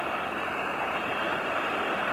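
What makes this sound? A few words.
water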